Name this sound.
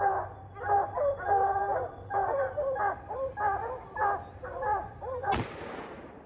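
hound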